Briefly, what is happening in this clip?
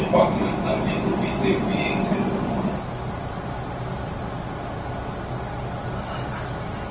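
Inside a New Flyer Xcelsior XD40 diesel city bus: the engine and drivetrain run over a steady road rumble.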